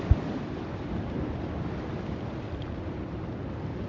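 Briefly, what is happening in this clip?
Surf washing over the rocks at the foot of a concrete jetty, a steady rushing wash with wind buffeting the microphone.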